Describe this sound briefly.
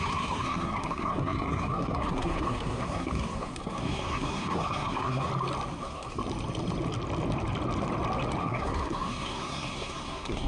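Underwater sound on a scuba dive.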